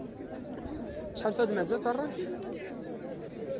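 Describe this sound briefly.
Steady crowd chatter.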